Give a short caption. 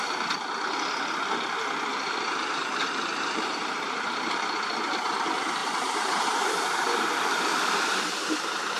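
Dump truck's diesel engine running while its raised bed tips a load of soil.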